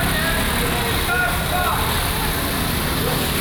Vegetable market, motorcycle, The sound of vendors
Hsinchu City, Taiwan